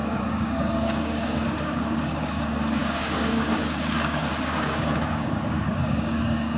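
SANY hydraulic excavator's diesel engine running steadily while the boom lifts and curls a loaded bucket, with a rushing noise that swells about halfway through and eases off near the end.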